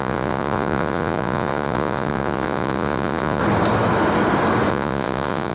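A car driving on a paved road, heard from inside the cabin: steady tyre and engine noise that fades out near the end.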